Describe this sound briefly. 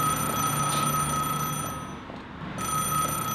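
Payphone ringing.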